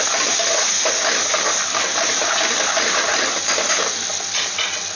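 Sliced onions and garlic sizzling in hot oil in a metal frying pan, with a metal spoon stirring and clinking against the pan. The stirring stops about four seconds in, and the sizzle carries on more quietly.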